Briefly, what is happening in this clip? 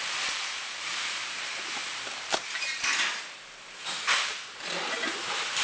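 Plastic plug tray being handled and set into a cardboard shipping box.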